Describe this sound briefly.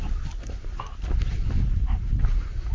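Giant schnauzer moving close by on a dirt trail: quick footfalls and scuffs over a low rumble, growing louder.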